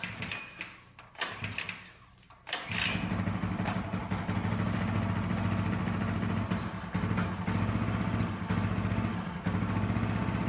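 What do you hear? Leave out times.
Coleman 100cc mini bike's single-cylinder four-stroke engine being pull-started: a few short cranking pulls.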